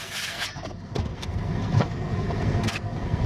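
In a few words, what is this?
scissor lift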